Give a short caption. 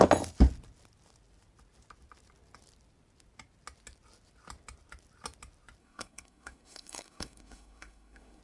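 Small parts of an SU HIF44 carburettor being handled and fitted on a workbench: scattered light clicks, taps and rustles.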